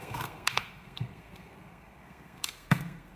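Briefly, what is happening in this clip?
Scattered sharp plastic clicks and taps, about a dozen at irregular intervals, as a smartphone's plastic frame and clips are worked apart by hand.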